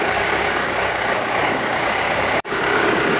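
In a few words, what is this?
boat engine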